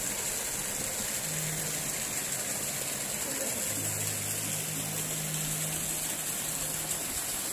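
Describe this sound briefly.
Steady rushing hiss of water from a koi pond's fountain jets.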